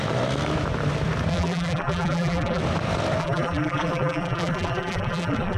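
Engine of a Honda CRF250L single-cylinder off-road motorcycle, revving up and down while being ridden.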